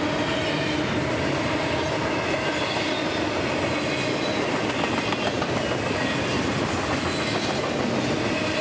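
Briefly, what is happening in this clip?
Freight train cars rolling past close by: a steady, loud rumble and clatter of steel wheels on the rails, with a thin wheel squeal drifting in pitch above it.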